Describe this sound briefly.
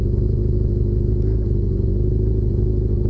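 Honda CBR600F4i sport bike's inline-four engine idling steadily while the bike is stopped in traffic.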